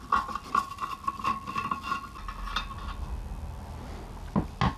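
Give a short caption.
Screwdriver unscrewing a rusty spoke nipple from a spoked motorcycle rim: small irregular metal clicks and scratching.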